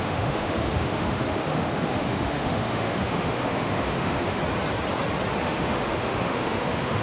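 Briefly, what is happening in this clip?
Rushing mountain creek tumbling over boulders.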